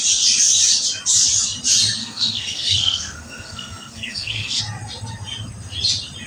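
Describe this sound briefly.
Cream cooking down into ghee in a pan: a dense, high-pitched sizzling crackle of fine bubbles as the water boils out of the butterfat, over a steady low hum.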